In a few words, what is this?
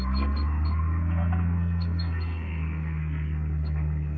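engine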